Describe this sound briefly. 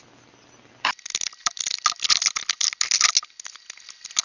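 Crinkling and crackling of plastic packaging being handled, as when a comic book is taken out of its bag, in two stretches of quick small clicks with a short pause between.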